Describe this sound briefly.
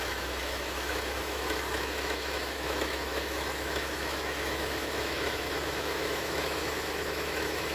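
Heavy diesel engine of construction machinery idling steadily.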